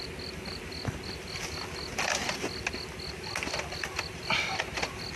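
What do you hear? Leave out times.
An insect chirping in an even, steady pulse, like a cricket.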